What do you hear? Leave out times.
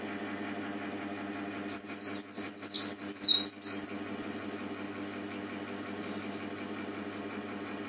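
A caged white-eye (pleci) singing.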